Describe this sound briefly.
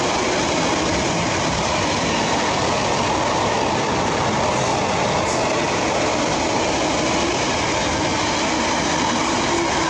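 Intermodal freight train of container and tank-container wagons passing at speed.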